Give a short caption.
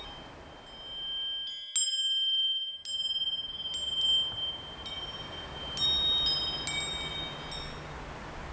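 Tinkling chimes: many light, high, ringing strikes at irregular intervals over a steady high tone and a low rumble.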